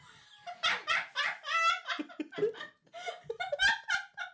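A man laughing heartily, a long run of loud laughs starting about half a second in.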